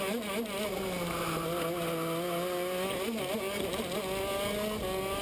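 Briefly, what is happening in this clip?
Shifter kart's two-stroke engine running hard around the track, its pitch climbing and dropping over and over as it revs through the gears and slows for corners. It is heard close up from the front of the kart, over a steady rush of air and tyre noise.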